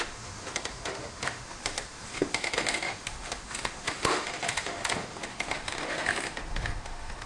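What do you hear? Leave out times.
Plastic kidney grille being worked out of a car bumper: irregular clicks and rattles as its retaining tabs are pressed down and the grille is pulled and jiggled free.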